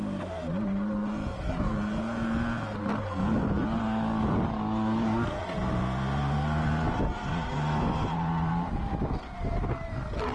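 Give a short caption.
2022 Sur Ron X electric dirt bike being ridden, its motor whine rising and falling as it speeds up and slows down, over a loud rushing rumble.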